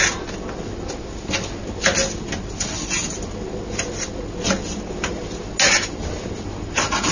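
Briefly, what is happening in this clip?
Kitchen knife cutting a red bell pepper on a bamboo cutting board.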